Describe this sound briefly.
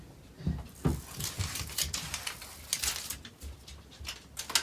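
Irregular clicks, knocks and rustling of thin peel-and-stick wood planks being handled and pressed onto a wall. There are a few longer rasping stretches among the clicks.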